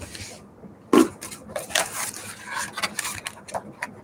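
A book being handled: a sharp knock about half a second in as it is picked up, then its pages rustling and flipping, with a few small taps that trail off.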